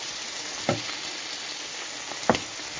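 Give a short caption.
Chopped vegetables sizzling in oil in a frying pan as they sauté, with sharp taps and knocks of a wooden spatula against the pan as they are stirred, most of them in the first two-thirds.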